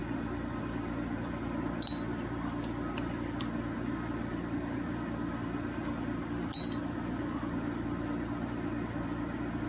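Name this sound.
glass dropper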